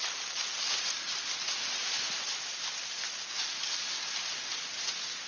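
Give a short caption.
Dry, dried-down corn plants rustling and crackling as their leaves and stalks are pushed over one after another at ear level, in a push test for stalk strength. Many small crackles run through it, with no single loud snap standing out.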